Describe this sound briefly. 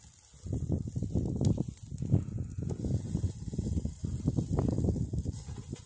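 A wood-gas camp stove's fire burning in the wind: a steady hiss.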